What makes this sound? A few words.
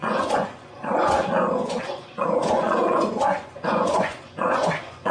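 dog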